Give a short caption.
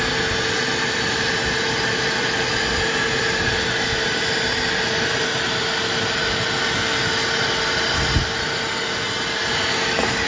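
Shop vac running steadily, its hose and wand vacuuming the car's floor carpet: a constant rushing noise with a steady whine.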